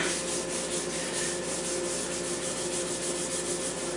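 A whiteboard eraser scrubbed quickly back and forth across a whiteboard, a fast, even run of rubbing strokes.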